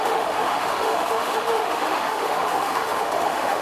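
Gauge 1 model passenger train rolling past on its track: the steady running noise of the locomotive and coaches' metal wheels on the rails, with faint clicking over the rail joints.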